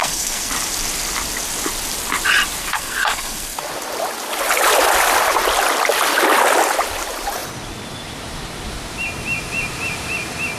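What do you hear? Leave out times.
A fork clinking and scraping against a metal tin as food is eaten, in short scattered clicks.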